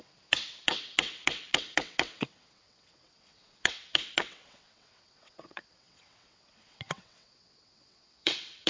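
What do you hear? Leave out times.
A chisel being struck in quick runs of sharp knocks, chopping a slot into a fresh-cut wooden piece of a frame saw.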